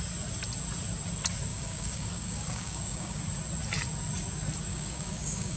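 Outdoor forest ambience: a steady high-pitched insect drone over a constant low rumble, with a few faint clicks.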